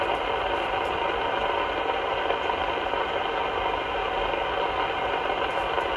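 President AR144 CB transceiver on channel 28 (27.285 MHz) receiving only band noise: a steady hiss of static through its speaker, with no station coming through.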